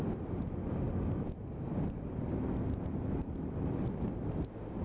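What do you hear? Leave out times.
Lexmoto Ranger motorcycle engine running as the bike is ridden, mixed with heavy wind noise on the camera microphone.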